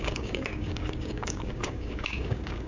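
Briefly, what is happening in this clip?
A person eating close to the microphone.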